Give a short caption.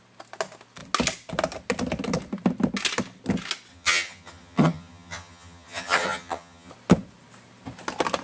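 Hard plastic food storage containers clacking and knocking as they are lifted, shuffled and set down on a countertop: a run of irregular light clicks and thuds.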